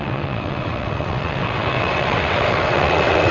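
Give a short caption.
Airbus A330 jet engines at takeoff power as the airliner climbs out toward and over the listener.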